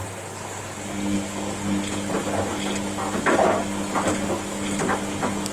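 Washing machine mid-wash: a motor hum starts about half a second in and stops shortly before the end, with water sloshing in the turning drum in several swishes, the loudest about halfway through.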